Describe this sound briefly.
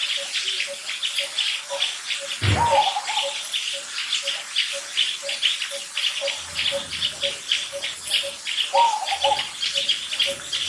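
Birds chirping and calling over a steady, fast, even chirping.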